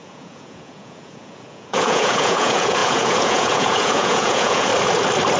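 Mountain river water rushing and splashing over a boulder, heard close up as a loud, steady rush that starts suddenly about two seconds in. Before it there is only a faint, even hiss.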